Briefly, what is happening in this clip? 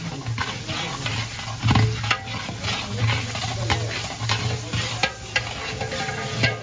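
Meat frying and sizzling in oil in a large metal deg while a long metal ladle stirs it, with frequent sharp scrapes and clicks of the ladle against the pot. The meat is at the stage of being fried until it turns white.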